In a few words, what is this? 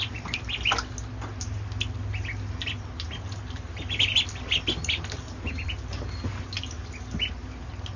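duckling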